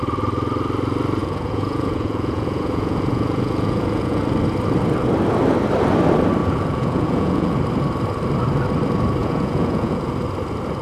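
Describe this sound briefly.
Yamaha FZ25 motorcycle's single-cylinder engine running steadily while riding at low street speed, with wind rumble on the microphone.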